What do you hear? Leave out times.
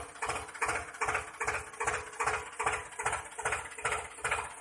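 Tractor engine sound running with a rapid knocking beat.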